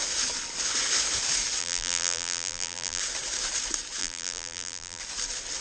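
Mountain bike tyres rolling through a thick layer of dry fallen leaves: a steady rustling with fine crackles.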